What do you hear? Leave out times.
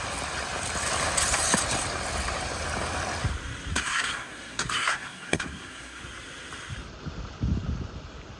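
A wood fire burning with a low rumble and a few crackles. After a cut, short knocks, rustles and noisy bursts of a large cauldron, its foil and lid being handled.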